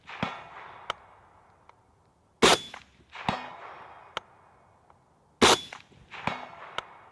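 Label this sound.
rifle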